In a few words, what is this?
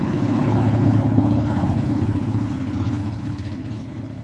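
vehicle engine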